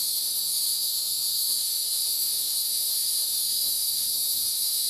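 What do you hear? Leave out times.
A steady, high-pitched chorus of insects.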